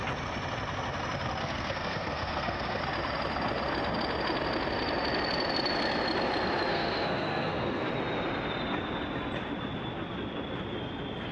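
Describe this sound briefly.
English Electric Class 40 diesel locomotive with its turbocharger whistling.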